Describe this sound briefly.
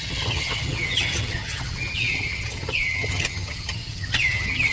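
Birds calling.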